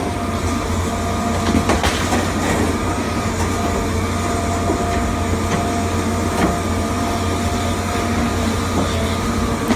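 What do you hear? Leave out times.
Tracked excavator working, its diesel engine running with a steady drone and a whine, with scattered sharp knocks and clanks throughout.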